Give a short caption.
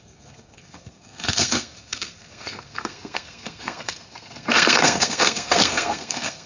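Hook-and-loop (Velcro) flap on a plate-carrier back panel being peeled apart.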